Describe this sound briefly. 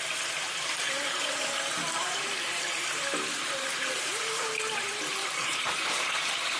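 Steady trickle of running water.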